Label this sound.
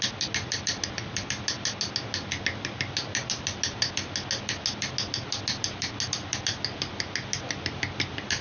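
hobby tool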